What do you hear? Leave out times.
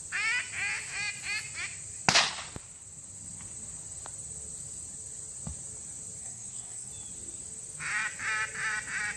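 Steady high chirring of insects.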